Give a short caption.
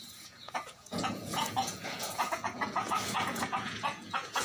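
Domestic fowl clucking in several bouts of rapid calls, with quieter gaps between them.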